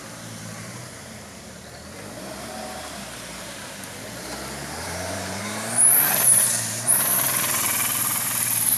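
Off-road buggy engine revving, its pitch climbing as it drives close past, with a high hiss while it is nearest and a sharp knock near the end.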